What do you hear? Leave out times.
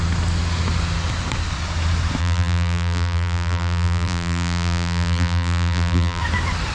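Steady hum of road traffic.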